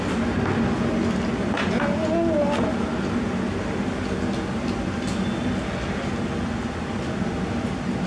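Steady low background hum with a few sharp clicks and knocks, the loudest about one and a half seconds in and again near the end, and a brief wavering tone just after the first click.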